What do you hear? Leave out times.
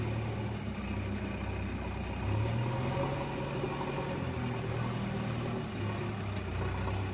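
JCB backhoe loader's diesel engine working under load, its pitch rising and falling again and again as the loader bucket lifts and dumps soil.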